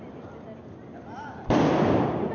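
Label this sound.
firecracker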